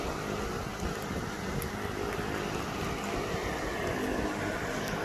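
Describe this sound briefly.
Steady low hum and hiss of a running aquarium pump.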